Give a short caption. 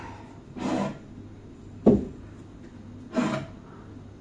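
Kitchenware being taken from a wall cabinet and set down on the countertop.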